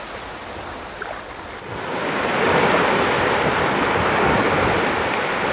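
Small sea waves washing onto a beach: faint for the first two seconds, then a louder, steady wash of surf.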